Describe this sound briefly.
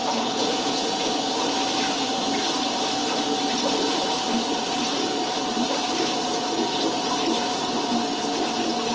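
Water running steadily while hair dye is rinsed out of hair, with a faint steady tone through the rush of water.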